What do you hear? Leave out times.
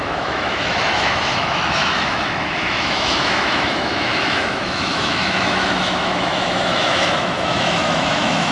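The twin jet engines of an ANA Boeing 737 airliner during its landing roll-out.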